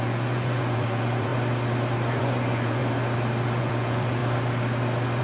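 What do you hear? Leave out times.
A steady low mechanical hum, like an idling engine or a running machine.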